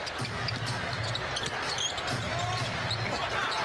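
Basketball arena crowd noise during live play, with a basketball being dribbled on the hardwood court.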